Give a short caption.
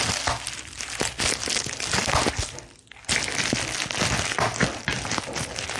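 Plastic parcel wrapping crinkling and tearing as hands work at opening it.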